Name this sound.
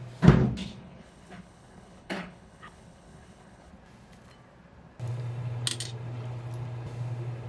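knife chopping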